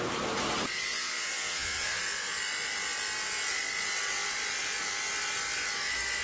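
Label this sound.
dog clippers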